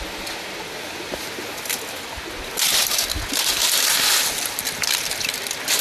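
Dry fallen leaves crunching and rustling in a run of quick crackles, starting about two and a half seconds in and lasting about two and a half seconds.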